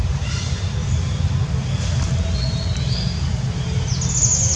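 Outdoor ambience: a steady low rumble with a few short, thin, high bird chirps, and a rapid high trill about four seconds in that lasts about a second.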